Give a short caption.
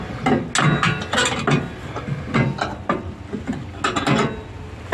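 Steel G-clamp being unscrewed by hand on a steel-channel bending jig: a run of irregular metallic clicks and rasps as the screw turns.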